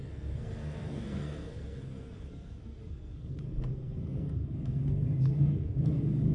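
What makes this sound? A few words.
engine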